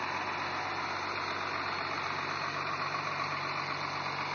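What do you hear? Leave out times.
The Cummins ISL diesel engine of a 2005 New Flyer D40LF transit bus idling steadily, heard close to its rear engine grille.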